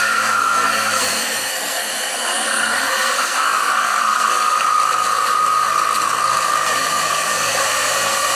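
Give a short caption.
Corded DeWalt jigsaw fitted with a laminate blade, cutting through a laminate countertop's particleboard core.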